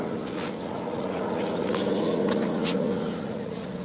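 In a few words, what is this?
engine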